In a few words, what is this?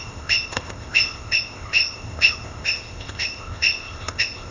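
chirping call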